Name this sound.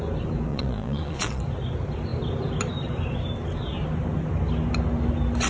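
ferro rod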